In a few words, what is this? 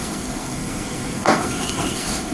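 stylus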